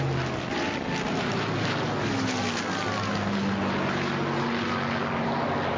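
Single-engine piston fighter planes flying past overhead: a loud, steady propeller-engine drone whose pitch slides down near the middle as they pass.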